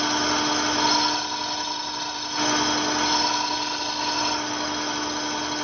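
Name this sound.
bandsaw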